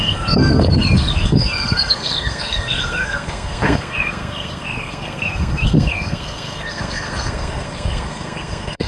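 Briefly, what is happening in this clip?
Small songbirds chirping and singing.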